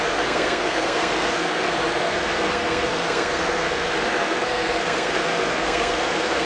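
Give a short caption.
Mitsubishi Pajero 3.2 DI-D four-cylinder turbodiesel running on a chassis dynamometer under a steady, loud rushing noise.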